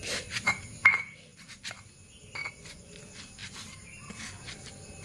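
Stone pestle grinding and pressing a soft mash of bread and fermented tempeh in a stone mortar, with irregular knocks and scrapes of stone on stone, the loudest about half a second in.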